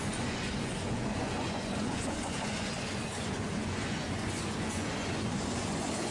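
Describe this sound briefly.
Double-stack intermodal freight train's well cars rolling past close by, steel wheels clicking steadily over the rail joints. Short high wavering squeals from the wheels come and go throughout.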